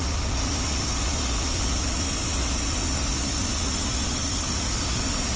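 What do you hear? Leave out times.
Portable band sawmill running under load, its engine droning steadily while the blade cuts through an ash log.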